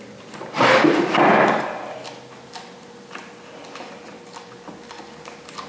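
A few knocks and bumps on a wooden studio easel and canvas as they are handled, the loudest about a second in, followed by small ticks and a faint steady tone.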